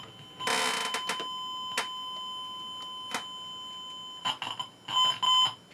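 A steady test tone from a signal generator, played through the Technics SA-120 receiver into speakers. It comes in with a brief crackle, holds steady, then from about four seconds in cuts in and out repeatedly as the front-panel speaker switch is worked. The dropouts are the dirty main/remote speaker switch contacts, which the repairer concludes are the whole fault.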